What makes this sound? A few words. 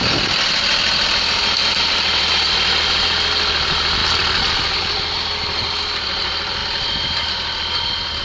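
pickup truck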